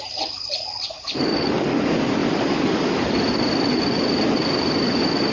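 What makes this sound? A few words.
animal calls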